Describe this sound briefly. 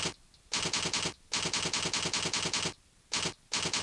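Typing on a keyboard.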